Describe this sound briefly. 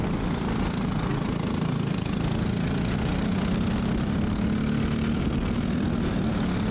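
Racing go-kart's single-cylinder four-stroke engine running hard under the onboard camera, its pitch rising and falling as the kart brakes into corners and accelerates out.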